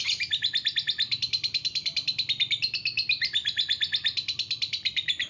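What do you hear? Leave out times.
Lovebird calling.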